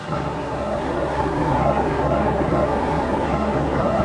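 A fishing boat's diesel engine running steadily under way: an even, low drone that comes in about a third of a second in and swells slightly over the first second.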